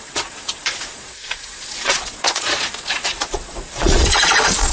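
Small knocks and rustles, then about four seconds in loud rustling of clothing with low thuds as a person gets up and moves past close to the microphone.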